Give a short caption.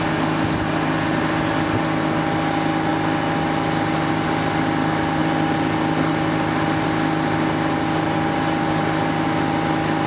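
Tow boat's engine running at a steady cruising speed, one even drone that never changes, over a constant rush of wake water and wind.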